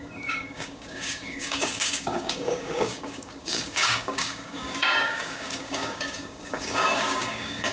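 Metal clanking and scraping as long-handled cast-iron sandwich irons are handled on a steel fire plate, a few separate clanks with the loudest about four and a half seconds in.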